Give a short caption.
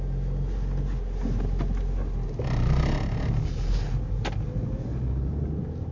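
Handling noises inside a car: clicks, a few sharp knocks and rattling like a door shutting and keys being handled.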